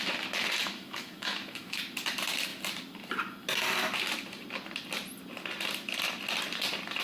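Crinkling and rustling of a foil blind-bag packet being cut with scissors and pulled open by hand. About three and a half seconds in, metal scissors clatter down onto a hard countertop.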